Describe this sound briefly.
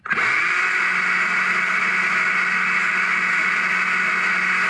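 Corded electric Stihl chainsaw running at a steady, even pitch while carving a small branch log.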